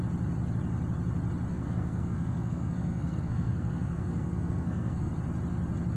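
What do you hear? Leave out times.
A vehicle engine idling steadily, with an even low hum heard from inside the cab.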